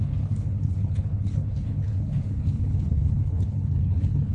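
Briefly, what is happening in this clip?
British Shorthair mother cat purring steadily in a continuous low rumble as her newborn kittens nurse, with faint scattered small clicks from the kittens suckling.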